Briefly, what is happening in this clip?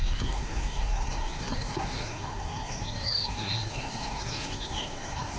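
Open-savanna ambience: many birds chirping.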